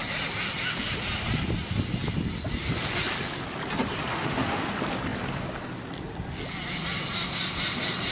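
Wind buffeting the microphone over choppy open water splashing around a sailing kayak.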